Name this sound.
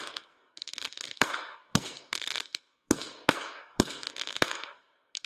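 firecracker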